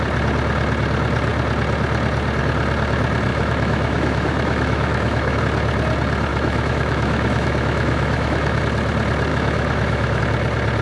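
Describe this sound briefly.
Cessna 140's piston engine and propeller running steadily.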